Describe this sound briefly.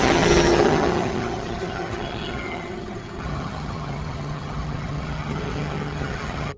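Road traffic.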